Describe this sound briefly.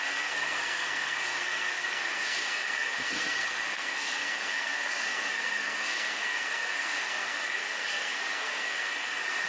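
Steady hiss with a constant high-pitched whine, broken by a few faint clicks and three soft thumps.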